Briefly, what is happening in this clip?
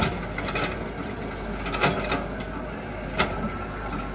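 Tata Hitachi ZAXIS 120 excavator's diesel engine running steadily under load as it loads murrum into a tipper truck. A few sharp knocks of stones and the bucket come through over the drone.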